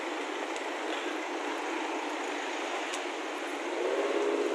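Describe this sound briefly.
Steady hum of city street traffic.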